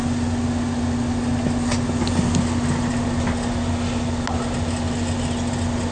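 Steady low mechanical hum with a constant tone, with one sharp click about four seconds in.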